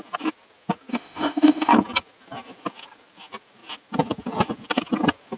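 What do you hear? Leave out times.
Small clicks, taps and scrapes of hand work at a DC circuit breaker's wire terminals as wires are fitted in, with two sharp knocks.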